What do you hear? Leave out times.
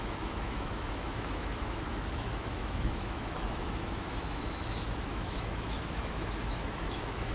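Steady city traffic noise with wind rumbling on the microphone at times, and a few groups of short high bird chirps.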